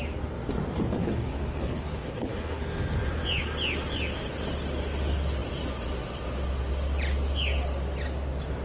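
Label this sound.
bird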